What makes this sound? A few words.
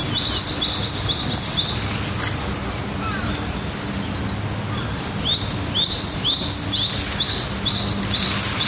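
songbird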